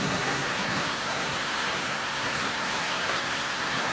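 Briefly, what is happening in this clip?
Steady rain falling on mango leaves and the ground, with low rumbles now and then through the first part.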